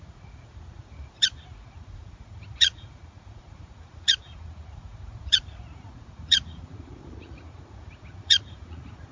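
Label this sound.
prairie dog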